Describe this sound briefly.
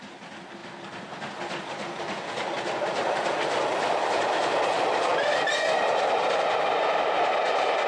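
Steam locomotive 35028 Clan Line passing with its train of Pullman coaches.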